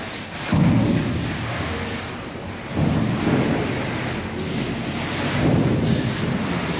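Grout being worked across a tiled floor: a rough scraping rub in long strokes, about one every two to three seconds.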